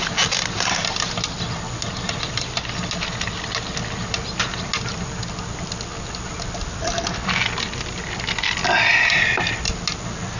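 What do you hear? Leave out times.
Firewood crackling inside a Winnerwell Woodlander wood stove: irregular sharp pops and snaps.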